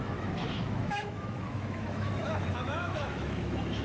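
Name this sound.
bus traffic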